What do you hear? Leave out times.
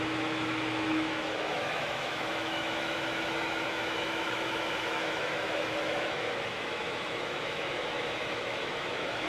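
Handheld hair dryer running steadily, blowing on long hair wound around a round brush: a continuous rush of air with a faint steady motor tone.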